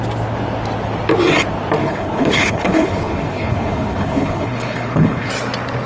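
Kitchen knife scraping chopped pickles across a wooden cutting board in several short strokes, with a few light clicks and one sharp knock about five seconds in.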